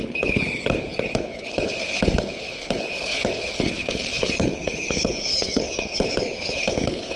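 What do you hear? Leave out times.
Fireworks going off in quick succession.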